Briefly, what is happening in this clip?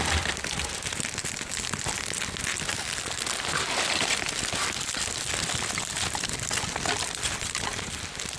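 Birch bark and thin kindling sticks being handled and laid on a small fire, the bark crinkling and crackling as it catches and burns.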